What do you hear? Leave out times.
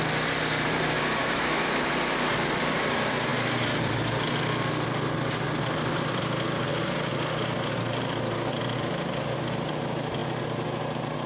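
Ariens snowblower's small gas engine running steadily under load while clearing snow, with the hiss of its auger and chute throwing snow.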